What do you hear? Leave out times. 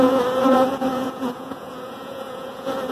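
A swarm of honey bees humming steadily.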